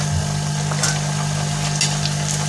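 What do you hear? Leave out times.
Batter-coated aloo tikkis (potato patties) deep-frying in hot oil in an aluminium karahi: a steady sizzle, with scattered sharp pops and clicks as a wire-mesh skimmer turns and lifts the patties against the pan.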